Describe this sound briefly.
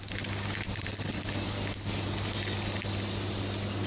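Knife point cutting and scraping through the thin aluminium wall of a beer can: an irregular run of sharp clicks and scratches, over a steady low hum.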